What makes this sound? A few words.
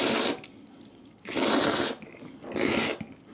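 noodle slurping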